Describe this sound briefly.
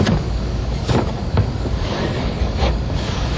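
A hand and a pad rubbing and pressing a thin, flexible sheet covering down onto glued plywood. It makes intermittent scraping and rustling, with several sharp clicks and pops as the sheet flexes, over a low steady background rumble.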